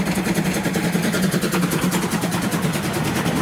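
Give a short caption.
C12 steam tank locomotive hauling its train with a steady, heavy working sound.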